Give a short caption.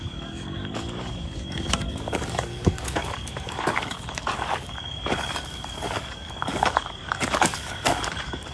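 Footsteps on a dry dirt trail, a steady run of uneven steps at a walking pace as people climb a hill. A faint steady high-pitched tone runs underneath.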